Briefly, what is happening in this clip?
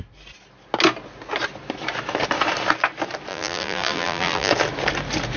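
Foam packaging wrap and plastic crinkling and rustling, with clicks and knocks, as hands unwrap a slim portable DVD drive.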